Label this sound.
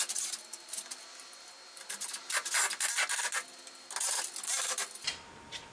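drill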